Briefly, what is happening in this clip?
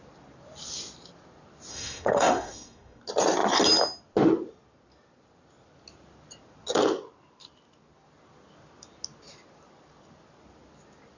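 Daiwa Tatula baitcasting reel being taken apart: a steel pick and small metal parts clicking and scraping against the reel's frame and side plate. The clicks come in short, separate bursts.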